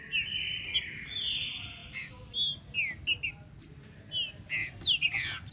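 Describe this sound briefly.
Green-winged saltators (trinca-ferro) singing and calling in a dense, overlapping chorus.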